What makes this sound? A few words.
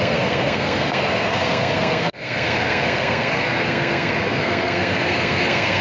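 ocean surf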